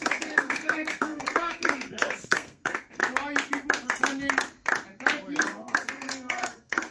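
A quick, uneven run of sharp claps from a group, with a raised voice calling out over them.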